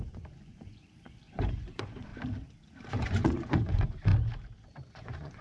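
Irregular knocks and thumps of paddle and gear against a sit-on-top kayak's hull as the angler moves about in his seat, loudest in a cluster about three to four and a half seconds in.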